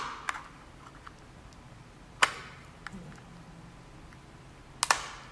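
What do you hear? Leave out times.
Samsung Ativ S battery cover clicking and snapping as it is pried loose from its clips: about seven sharp clicks at irregular intervals, each with a brief ringing tail, plus a few fainter ticks.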